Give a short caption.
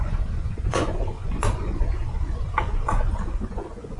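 Light, irregular clicks and taps of a PC power supply's circuit board and sheet-metal housing being handled as the board is worked out of the case, about half a dozen in all.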